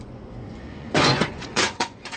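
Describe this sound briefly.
Metal power supply module of an HP ProCurve 4000M switch sliding out of the chassis and dropping onto a concrete floor: a few light handling clicks.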